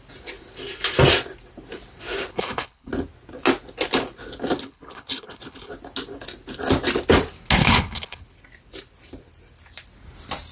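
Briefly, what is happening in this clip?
Clear adhesive tape being pulled from a tape dispenser and torn off, with cardboard being handled and folded: a series of short ripping, scraping and rustling sounds and clicks.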